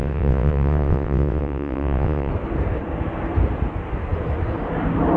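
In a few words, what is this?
jet aircraft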